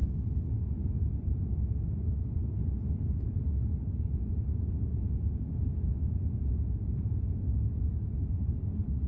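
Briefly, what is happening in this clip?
Steady low roar of an airliner cabin in flight, engine and airflow noise heard from a window seat over the wing.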